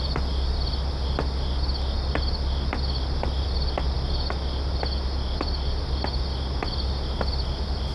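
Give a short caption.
Crickets chirping steadily over a low background hum.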